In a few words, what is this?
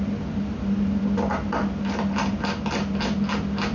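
camera handling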